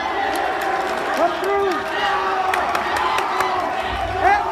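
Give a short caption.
A crowd of spectators and teammates shouting and cheering, many voices yelling over each other at once.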